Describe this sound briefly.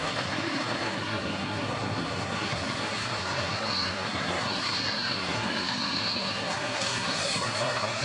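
Freight train's double-stack container cars and trailer-carrying flatcars rolling past: a loud, steady rumble of steel wheels on rail, with faint thin squealing tones from the wheels.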